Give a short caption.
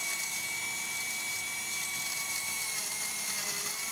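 Homemade hand drill with a 555 DC motor running with a steady high whine, drilling a circuit board with several short hissing bursts as the bit cuts through.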